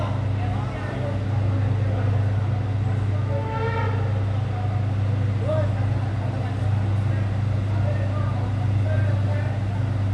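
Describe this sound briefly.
A loud, steady low hum with several steady tones above it, like a machine running, and people talking in the background.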